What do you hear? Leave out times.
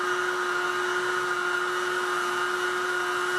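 Handheld hot-air heat gun running steadily, its fan giving a continuous even whine with a few steady tones while it heats and softens plastic.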